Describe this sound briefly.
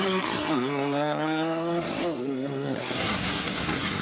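Mitsubishi Lancer Evolution rally cars' turbocharged four-cylinder engines driven hard, the revs climbing and dropping again and again as they shift through the gears, with dips where they slow for corners and pull away.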